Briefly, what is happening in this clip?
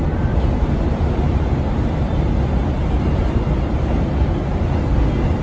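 Steady low drone of a Mercedes-Benz Travego coach cruising at motorway speed, heard in the driver's cab: engine and road noise.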